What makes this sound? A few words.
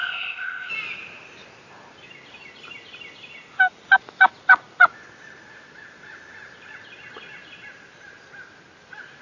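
turkey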